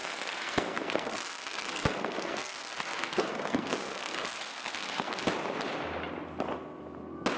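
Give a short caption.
200-shot consumer firework battery (cake) firing.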